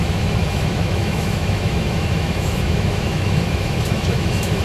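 Steady low mechanical rumble, like an idling vehicle engine, with a few faint ticks.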